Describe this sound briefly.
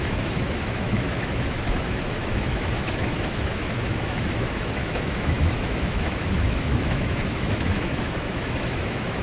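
Heavy rain falling steadily, with low thunder rumbling now and then.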